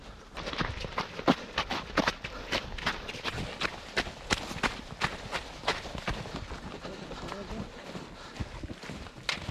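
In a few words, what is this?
footsteps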